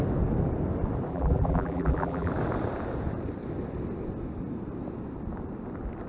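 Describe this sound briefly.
Strong wind buffeting the microphone over the wash of heavy, rough-sea surf breaking and foaming ashore.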